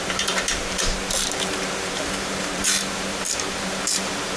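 Short metallic clicks and brief scrapes from a hand tool working the mounting bolt of a horn bracket, over a steady low hum.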